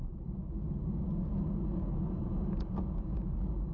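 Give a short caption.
Steady low rumble of travel along an asphalt road, heard from a camera mounted on the moving vehicle, with scattered sharp ticks and knocks from bumps in the pavement or the mount.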